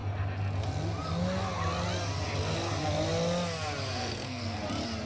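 Handheld two-stroke chainsaw running, its pitch shifting as it is revved, with people's voices shouting over it.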